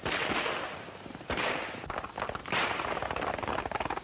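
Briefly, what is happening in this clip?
Gunshots on an old film soundtrack: about a dozen sharp, irregularly spaced shots, each with a short echoing tail, over the continuous clatter of galloping horses' hooves.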